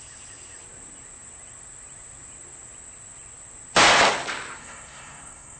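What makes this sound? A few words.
gunshot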